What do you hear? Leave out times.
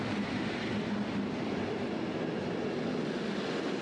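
Electric-locomotive-hauled passenger train running through a station without stopping.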